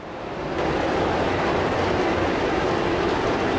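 Steady background noise of a busy indoor shopping mall, a wash of many distant voices blending together.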